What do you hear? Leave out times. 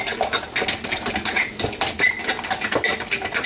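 Metal spoon beating mashed banana and egg in a glass mixing bowl.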